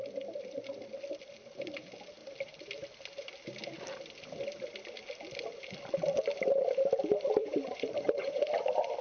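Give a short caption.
Water noise as heard by a camera underwater: a continuous rushing wash with scattered small clicks and a thin, steady high whine.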